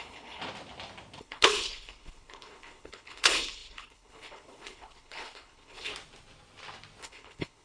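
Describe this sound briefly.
Hand staple gun firing staples through the kraft-paper facing of fiberglass floor insulation into wooden joists.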